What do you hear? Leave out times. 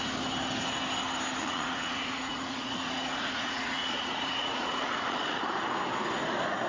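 English Electric Lightning F.6's twin Rolls-Royce Avon turbojets running steadily as the jet taxis, a loud continuous jet noise with a high, steady turbine whine.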